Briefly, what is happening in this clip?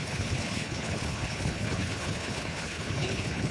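Passenger boat's motor running steadily while under way, with water rushing and splashing along the hull.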